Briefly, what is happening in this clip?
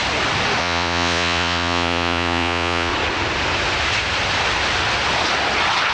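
Jet noise from a formation of Aermacchi MB-339 trainers, each powered by a single Rolls-Royce Viper turbojet, running at take-off power after brake release.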